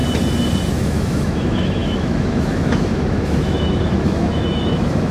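LHB passenger coaches rolling slowly past, the wheels giving a steady rumble. Short high-pitched squeals from the running gear come four times, with an occasional click over the rail joints.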